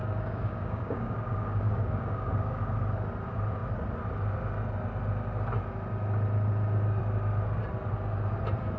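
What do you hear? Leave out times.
Kellfri towable backhoe's engine running steadily, its low note swelling and easing as the hydraulics take load while the bucket digs. A few sharp knocks of the bucket and boom.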